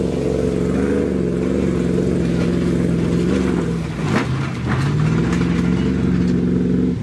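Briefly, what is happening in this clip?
Lifted Ford F-150 pickup's engine revving hard under load as the truck churns through a muddy marsh.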